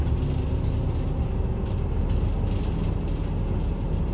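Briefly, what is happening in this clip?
Isuzu Erga Mio city bus's diesel engine and road noise, heard from inside the bus.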